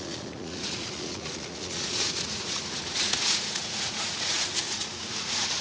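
Thin plastic protective seat sheeting crinkling and rustling unevenly as it is pulled off a car's rear seat, over a low steady hum.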